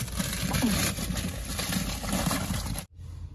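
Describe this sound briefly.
Crinkling of a clear plastic snack bag being opened and handled.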